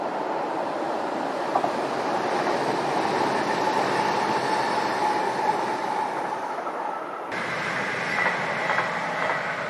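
An X50 Regina electric multiple unit passing: a steady rush of wheel and running noise with a faint steady whine and a couple of clicks. About three-quarters of the way through, the sound cuts abruptly to a Y31 Itino diesel railcar passing, with a high steady tone over the rail noise.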